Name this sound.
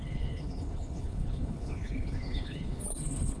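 bird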